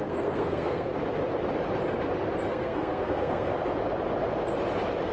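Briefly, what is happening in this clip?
Freight train of autorack cars rolling past at steady speed: a continuous rumble of wheels on rail.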